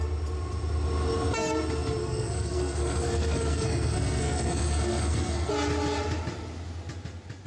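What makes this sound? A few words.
train horn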